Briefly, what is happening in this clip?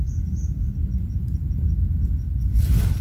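An insect chirping.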